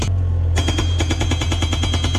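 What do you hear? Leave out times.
Excavator-mounted hydraulic rock breaker, modified for fencing, hammering a timber fence post into the ground in rapid, even blows with a metallic ring, over the steady hum of the excavator's engine.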